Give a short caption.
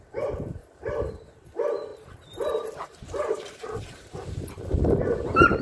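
German Shepherd dogs barking in play, in quick runs of several short barks and yips broken by a few pauses.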